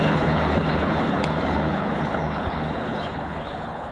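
A low, steady engine drone, fading away as it recedes, with faint bird chirps and a single sharp click about one and a half seconds in.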